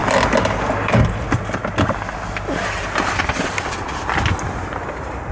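Scattered light clicks and knocks of handling and movement around a car's interior trim, with one sharper knock about half a second in, over a low steady background hum.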